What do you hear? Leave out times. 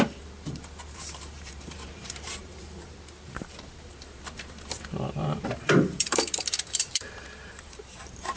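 Metal clicks and clatter from pliers and a hose clip as a rubber hose is worked onto its fitting.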